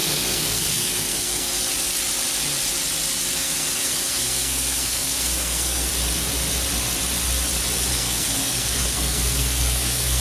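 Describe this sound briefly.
A Stanley pressure washer runs steadily while its turbo tip blasts a jet of water onto face brick. The sound is a continuous loud hiss of spray over the pump's hum.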